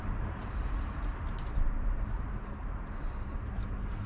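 Steady low rumble with a hiss over it, like a running vehicle, and a few faint scratches of a pen writing on paper.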